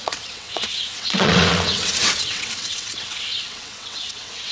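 A door slamming shut once, about one and a half seconds in, followed by faint bird chirps.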